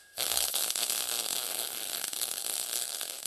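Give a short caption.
Electric arc welding on quarter-inch steel plate: the arc crackles and hisses in three runs.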